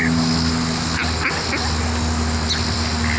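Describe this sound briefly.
A mixed flock of mallard ducks and Canada geese calling, with short scattered quacks and honks over a steady high hiss.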